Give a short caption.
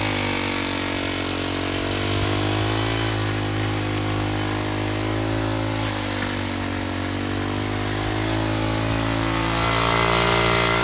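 Brush cutter's small engine running under load as its tiller-style mixing wheel churns cement and small stones into soil.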